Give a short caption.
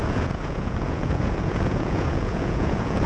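Motorcycle on the move, its engine running under a steady, heavy rush of wind buffeting the microphone.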